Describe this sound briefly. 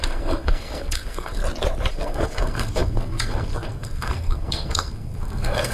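Two people chewing mouthfuls of rice and beef innards curry eaten by hand, with many irregular clicks of lips and mouth.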